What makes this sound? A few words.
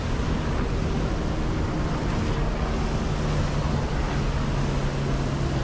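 wind and surf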